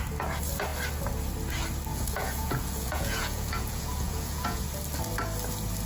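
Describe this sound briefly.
Minced garlic frying in hot oil, sizzling with scattered sharp crackles and pops as a wooden spoon stirs it around the pan.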